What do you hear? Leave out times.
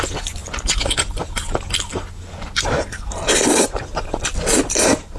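Close-miked slurping and chewing of spicy instant noodles in sauce.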